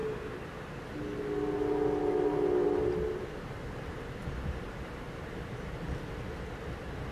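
Horn of the P42DC diesel locomotive hauling the train, a chord of several tones: one short blast, then a longer one starting about a second in, sounded for a road grade crossing. Heard from inside the coach over the steady rumble of the train running on the rails.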